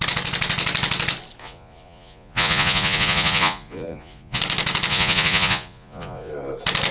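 Corded electric chiropractic adjusting instrument with a forked tip, percussing the lower lumbar spine in four bursts of rapid taps, roughly ten a second. Each burst lasts about a second, with short pauses between, mobilising compressed lower lumbar segments.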